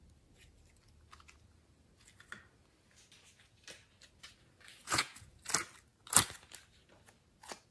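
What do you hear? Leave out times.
Glossy slime being stretched and handled, giving sharp sticky pops and crackles.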